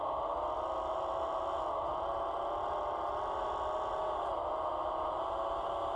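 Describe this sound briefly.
Electric hydraulic pump of a scale RC forestry crane on a model Fendt 1050 tractor, whining steadily. Its pitch dips and wavers several times as the crane's valves are worked to turn and open the grapple.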